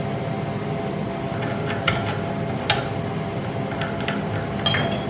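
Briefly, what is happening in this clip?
Sharp metal clicks and knocks as a collet nut and cutting bit are fitted and tightened on a CNC router spindle.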